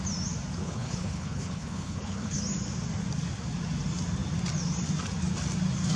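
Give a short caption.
Outdoor ambience.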